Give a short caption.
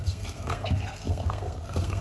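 Wire whisk stirring a thick semolina and mango cake batter in a steel bowl: soft, wet, irregular strokes.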